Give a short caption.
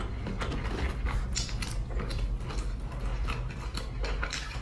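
Close-up eating sounds: crisp bites into and chewing of pan-fried flatbread, with many irregular sharp clicks and a spoon clinking against a glass bowl of dipping sauce.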